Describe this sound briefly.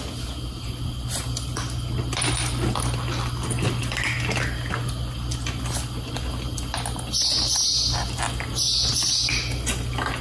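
Kittens eating dry kibble from steel bowls: faint crunching in short spells, with scattered small clicks of food and bowl.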